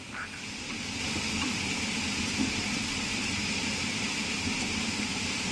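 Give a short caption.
Steady hiss and low rumble of running cooling tower equipment, with a few faint metallic clicks as the loosened motor pulley is handled.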